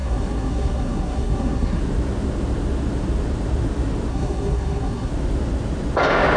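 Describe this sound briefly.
Steady low hum of room noise with a few faint knocks.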